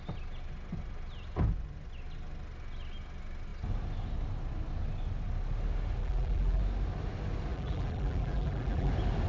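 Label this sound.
car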